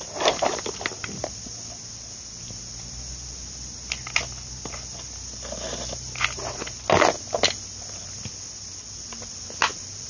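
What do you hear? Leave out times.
Small craft pieces being handled on a tabletop: about six sharp taps and knocks scattered through.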